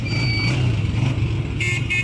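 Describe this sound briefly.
Honda CG 125's single-cylinder four-stroke engine idling steadily.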